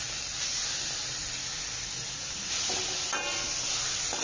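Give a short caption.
Chopped green chili, ginger and garlic sizzling in hot oil in a wok, stirred and scraped with a metal perforated spatula.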